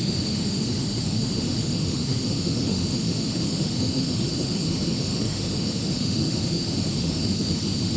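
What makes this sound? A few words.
heat gun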